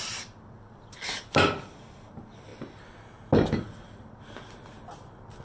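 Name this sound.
weight plates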